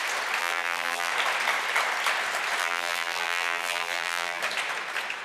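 Audience applauding, many hands clapping in a dense patter that fades out near the end.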